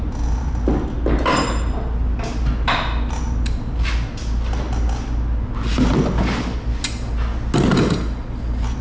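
Motorcycle clutch plates being handled and fitted onto the clutch basket: light metallic clinks and knocks at irregular intervals, one with a short ring, the loudest near the end, over a steady low hum.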